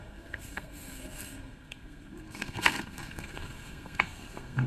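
Paper rustling and crinkling as the pasted card flaps and pages of a handmade project file are handled and a page is turned, with scattered crisp clicks and the loudest crackle about three seconds in.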